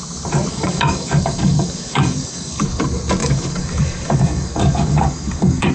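Scattered clicks and taps of hard plastic as hands work a connection free on the fuel pump assembly, with a few sharper clicks standing out. A louder, drawn-out sound starts near the end.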